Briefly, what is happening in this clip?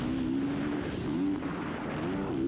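Motocross bike engine at race pace, heard up close from the rider's position, its pitch climbing and falling again and again as the throttle is worked through the gears.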